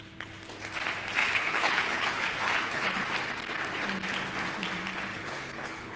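Audience applauding in an auditorium. The clapping swells about half a second in and then slowly dies away.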